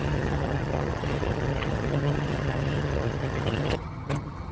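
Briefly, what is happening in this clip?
Steady car-interior noise with a low engine hum.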